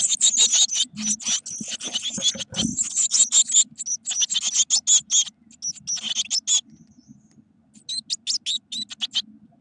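Blue tit nestlings begging in the nest box as an adult feeds them: a rapid, high-pitched chorus of cheeps. The calls stop about three-quarters of the way through, then start again briefly near the end, with a dull bump under them a little before the middle.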